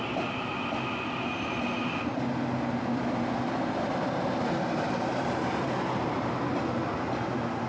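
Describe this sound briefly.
Taiwan Railways EMU800 electric multiple-unit train rolling slowly past.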